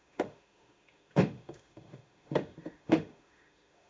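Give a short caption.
A new washing-machine gearbox in its plastic housing knocking against the plastic tub base as it is pressed and shifted into place on its mounting. There are seven or eight irregular knocks.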